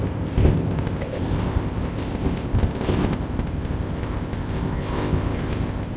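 Wind buffeting the microphone in a loud, rough rumble, with the wash of sea surf beneath it; it cuts off suddenly at the end.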